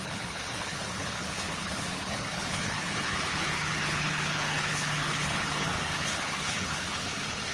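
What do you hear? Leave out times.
Passenger coaches and a postal van of a Pakistan Railways express rolling steadily past close by, wheels clattering over the rails.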